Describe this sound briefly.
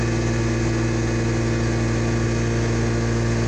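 Polaris RZR 570's single-cylinder engine running steadily at high revs, held near 7,000 rpm by its Dalton-tuned CVT clutch while cruising in high range.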